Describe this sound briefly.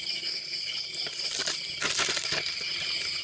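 Thin plastic bags crinkling and rustling with scattered sharp rustles as rice noodles are packed into them by hand.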